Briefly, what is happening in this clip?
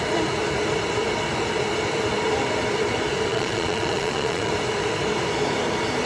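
Hair dryer running steadily, drying a chinchilla's damp fur: a constant rush of air with a steady motor whine.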